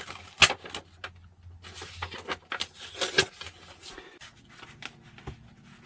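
Hands handling paper templates and foam wing pieces on a cutting board: rustling, sliding and light knocks, busiest in the first three and a half seconds. Then come a few quieter clicks over a faint steady hum.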